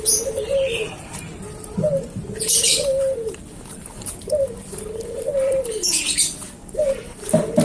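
A dove cooing, repeating the same short phrase about every two and a half seconds. Between the coos come a few short scratchy rustles, the loudest about three seconds in, and a rapid pulsing sound begins near the end.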